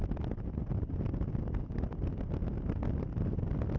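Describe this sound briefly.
Steady wind buffeting on the microphone of a Triumph Tiger 800 XCx motorcycle at road speed, with engine and road noise underneath.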